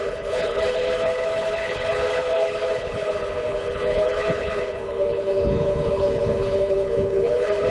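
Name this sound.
steam whistle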